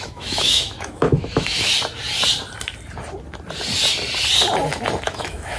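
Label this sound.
chewing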